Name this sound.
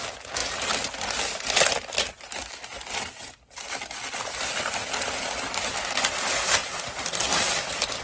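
plastic bag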